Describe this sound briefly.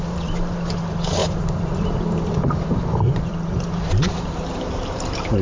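Water trickling and splashing in a tank of live ayu, with scattered small splashes and clicks over a steady low hum.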